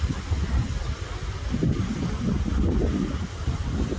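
Wind buffeting the phone's microphone as a continuous low rumble, with the ocean surf breaking on the rocks below underneath it.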